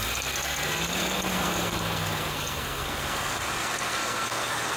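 Jeep Cherokee XJ's 4.0-litre straight-six running. Its speed rises briefly about a second in, then eases back to a steady idle.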